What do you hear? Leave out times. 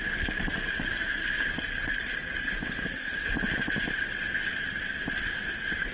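Mountain bike riding along a dirt trail: tyre rumble and frame rattle.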